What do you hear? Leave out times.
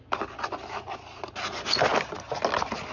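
Cardboard packaging being handled: the box's cardboard insert is scraped and pulled out, with rustling and small knocks.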